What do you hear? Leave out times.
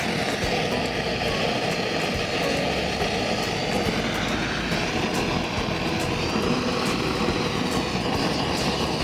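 Propane gas weed burner's flame burning with a steady rushing noise as it is held on weeds.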